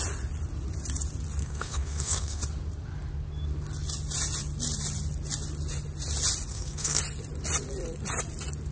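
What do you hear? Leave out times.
Dry leaf litter and pine needles crackling and rustling in short, irregular bursts as a small child rummages through them with her hands and a twig.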